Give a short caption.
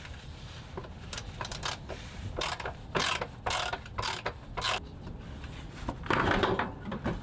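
Hand socket ratchet clicking in short irregular runs as bolts are driven back into the under-body mounting brackets.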